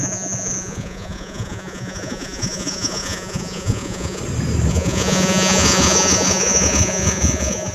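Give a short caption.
A motor vehicle passing by.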